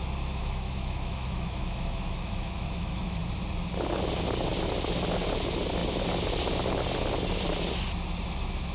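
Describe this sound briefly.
Cessna 172's engine and propeller droning steadily in cruise, heard inside the cabin.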